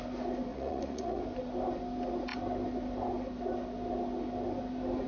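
Steady low hum, with a few faint computer mouse clicks and one sharper click about two and a half seconds in.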